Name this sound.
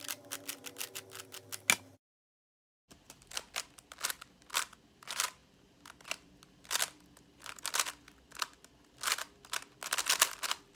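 puzzle cube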